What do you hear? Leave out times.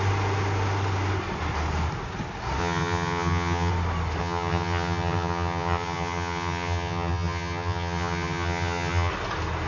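Heavy diesel engines of a Komatsu D65E bulldozer and a dump truck running. The deep engine note steps up and down in pitch several times, with a few brief dips.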